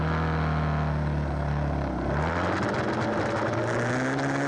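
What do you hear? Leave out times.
Small four-stroke single-cylinder dirt bike engine being ridden.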